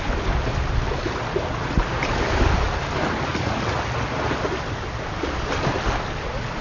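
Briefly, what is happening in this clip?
Wind and small waves washing against the shore, a steady rushing noise.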